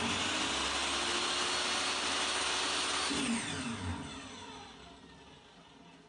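DeWALT DWE7492 table saw's direct-drive universal motor and blade running at full speed, with no soft starter fitted. About three seconds in it is switched off, and its whine falls in pitch as the motor and blade coast down.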